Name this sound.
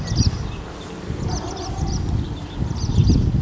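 camera shutter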